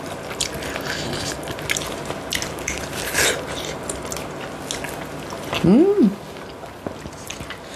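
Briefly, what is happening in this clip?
Close-miked biting and chewing of sauce-glazed fried chicken, with irregular sharp crunches from the fried coating throughout.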